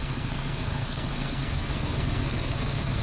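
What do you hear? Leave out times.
Steady low hum of an idling engine, even throughout, with a few faint clicks.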